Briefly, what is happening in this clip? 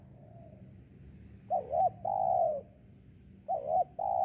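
Spotted dove cooing.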